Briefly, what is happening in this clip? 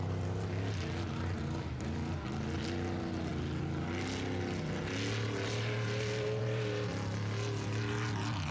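Lifted one-ton class mud race trucks' engines revving hard, their pitch climbing and dropping again and again as the throttle is worked.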